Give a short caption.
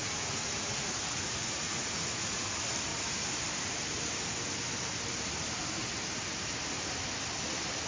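Artificial rock waterfall: a steady rush of water falling into its pool, even throughout.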